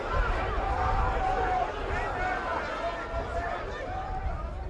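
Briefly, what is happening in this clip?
Voices of spectators and players at a football match: many people shouting and calling at once, overlapping.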